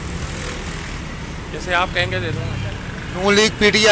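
Steady low rumble of street traffic and running vehicle engines, with a deeper engine hum for a moment about halfway through.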